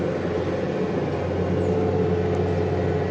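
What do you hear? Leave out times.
Backhoe dredge's diesel engine running with a steady low drone.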